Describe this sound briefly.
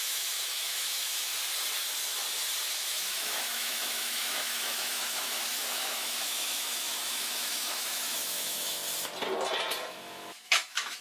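Workshop tool sounds in short separate bits: scattered clicks and knocks, a brief loud burst of hiss.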